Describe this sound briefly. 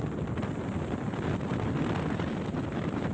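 Speedboat running fast on a river: a loud, steady rush of engine, water spray against the hull and wind on the microphone.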